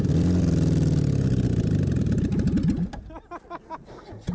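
Car engine with a deliberately cut-away, unbalanced flywheel running, its speed rising a little and then sagging until it stalls about three seconds in, followed by a few irregular knocks.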